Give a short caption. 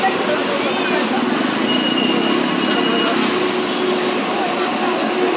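Busy street traffic noise with vehicles idling and moving.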